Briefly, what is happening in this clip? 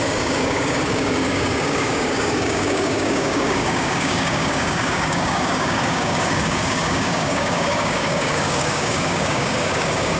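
Shay geared steam locomotives working a train.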